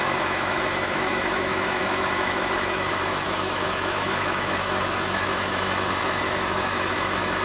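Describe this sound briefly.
Abrasive chop saw with a 14-inch Saitej cutoff wheel grinding through a metal bar in one long continuous cut.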